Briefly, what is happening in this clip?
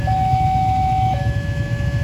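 Automatic railway level-crossing warning signal sounding its two-tone alarm.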